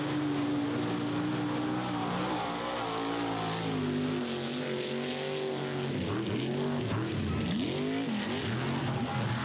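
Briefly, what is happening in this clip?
Mega mud trucks racing at full throttle, the engines loud, their revs surging up and falling back again and again as the tires churn through mud and the trucks go over jumps.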